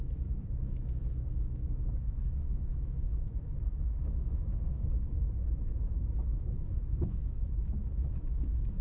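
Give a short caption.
Porsche 911 Dakar's twin-turbo flat-six running at a steady note while the car drives the quarry course.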